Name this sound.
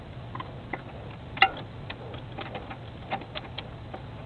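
lathe chuck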